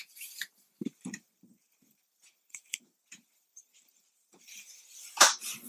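Soft footsteps on a wooden floor and small handling clicks in a small room. About five and a half seconds in comes a sharp, loud click, and a steady mechanical hum starts up and keeps running.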